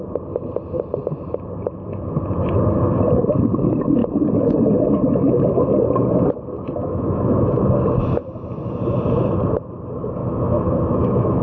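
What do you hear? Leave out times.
Scuba diver's exhaled bubbles from the regulator rushing and gurgling past the underwater camera housing, with many small clicks.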